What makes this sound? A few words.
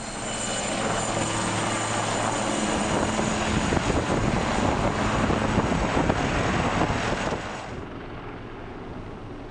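helicopter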